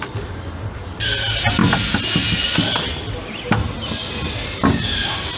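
Metal ratcheting in two stretches with three sharp metallic knocks, as the alloy wheel is fitted back onto the hub and its new wheel studs.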